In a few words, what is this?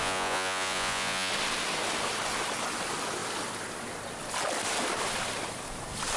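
waves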